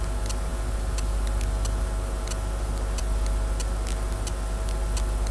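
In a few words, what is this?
ticking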